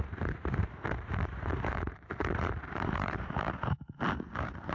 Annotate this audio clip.
Sound effects > Other
I used the Jez Riley French 'Ecoutic' contact microphone with probe to record the probe moving along the outside of an orange.
Contact, friction, Mic, movement, Scratch, scrathing